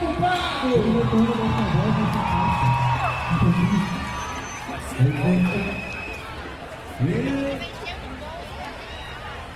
Gravação da Manifestação 15M - Contra Cortes na Educação Pública Brasileira e contra a Reforma da Previdência. Gravação do momento em que os manifestantes ocupam a avenida Paulista. Gravado com Zoom H4n - Mics internos - 120°
Reconding of 15M Public act against expense cut in education proposed by Jair Bolsonaro and against the Social Security Reform presented by Paulo Guedes. Recording of the moment of occupation of the avenue by the protesters. Recorded on Zoom H4n - Internal Mics - 120º